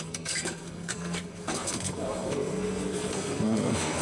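Hand tools clicking and clinking together as a hand rummages through a packed tool bag, with several sharp clicks in the first half. A low voice comes in near the end.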